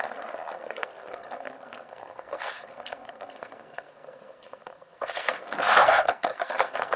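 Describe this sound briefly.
A plastic ball rolling fast around the circular track of a cat scratcher toy, a steady whir that slowly fades.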